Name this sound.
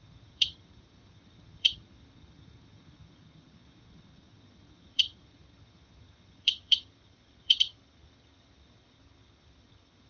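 Geiger counter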